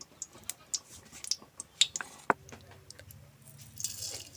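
Mostly near silence with faint scattered ticks. About four seconds in, panch phoron seeds sprinkled into hot mustard oil in a kadhai set off a faint sizzle.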